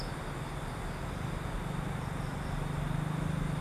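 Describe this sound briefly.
Steady rushing outdoor night ambience with a low hum that swells and eases several times, and faint short high chirps now and then.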